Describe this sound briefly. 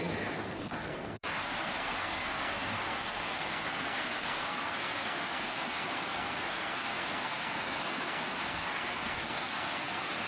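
Steady rushing of a mountain stream.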